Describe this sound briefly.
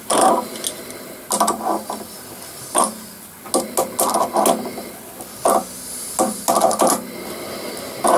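Adjustable wrench clicking and clinking against a pair of locked nuts on a mini lathe's tool-post stud, in irregular bursts of short metal clicks with brief pauses, as the stud is worked loose.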